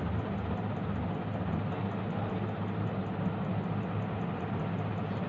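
Steady mechanical running noise with a fast, even ticking of about five ticks a second, cutting off abruptly near the end.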